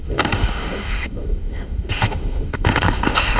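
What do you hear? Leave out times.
Voices talking close by.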